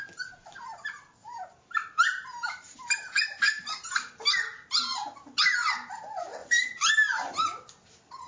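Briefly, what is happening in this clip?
A litter of young standard poodle puppies whining and yipping: many short, high-pitched cries that bend in pitch and overlap one another.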